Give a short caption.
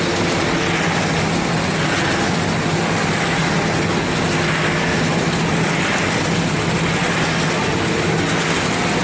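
Snack extrusion line machinery running steadily.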